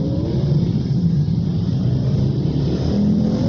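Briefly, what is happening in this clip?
A convoy of many motorcycles riding past in a road tunnel, their engines running together and echoing off the tunnel walls.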